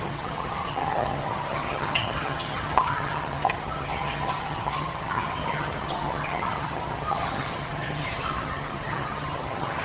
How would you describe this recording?
In an underground mine, sound of water spilled in the slope, and drops in a puddle.